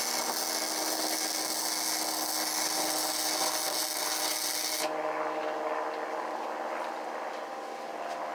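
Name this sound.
welding arc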